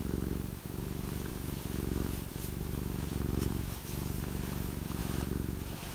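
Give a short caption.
Black-and-white domestic cat purring close to the microphone.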